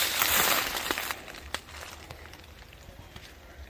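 Footsteps and rustling through leaf litter and undergrowth, loudest in the first second or so, then dying away to faint outdoor quiet with a few small ticks.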